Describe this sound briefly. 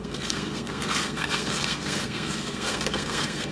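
Soft, irregular rustling and rubbing of a paper towel as it dabs powdered rooting hormone onto cut prickly pear pads.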